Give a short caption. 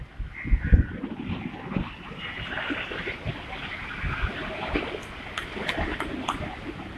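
Rough sea water splashing and churning against a stone sea wall, a continuous irregular wash, with several low thumps.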